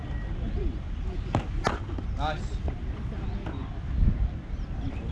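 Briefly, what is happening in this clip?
Cricket ball knocking on bat and practice pitch during batting drills in the nets.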